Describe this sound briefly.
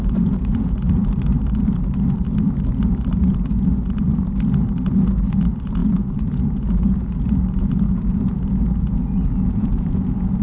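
Wind buffeting the microphone of a camera on a moving bicycle, a steady low roar mixed with tyre noise on the tarmac.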